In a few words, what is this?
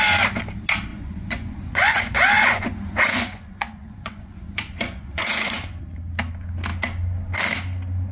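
power driver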